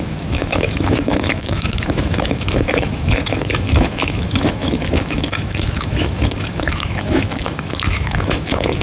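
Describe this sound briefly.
Close-miked biting and chewing of wide, flat tofu noodles in tteokbokki sauce.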